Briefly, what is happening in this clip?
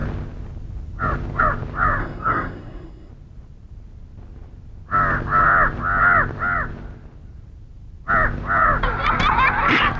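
Crows cawing in short series of two to four caws, with pauses between the series.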